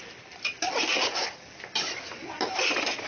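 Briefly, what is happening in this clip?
Metal spatula stirring and scraping thick chicken masala against the sides of a large metal cooking pot over the fire, with a light sizzle.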